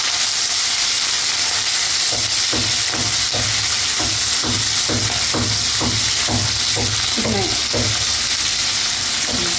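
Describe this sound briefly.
Sliced onions and curry leaves sizzling in hot oil in an aluminium kadai as they soften.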